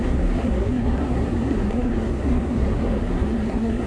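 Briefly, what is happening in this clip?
Terminal Link cable-hauled people-mover car running along its elevated guideway, heard from inside the car. It makes a steady hum with one constant low tone over even rolling noise, with a few faint clicks.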